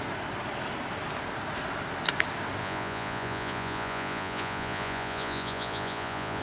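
Railway station ambience: a steady background hiss and hum, a couple of sharp metallic clicks about two seconds in, and small bird chirps, with a quick run of four high chirps about five seconds in.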